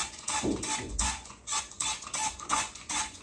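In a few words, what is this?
spray bottle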